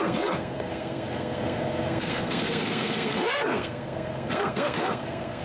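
Kobalt pneumatic impact wrench run in quick trigger bursts, its whine rising and falling with each: a few short bursts at the start, one longer run of about a second and a half in the middle, and two short bursts near the end. It is spinning the 13 mm nuts off a Volkswagen bus engine case.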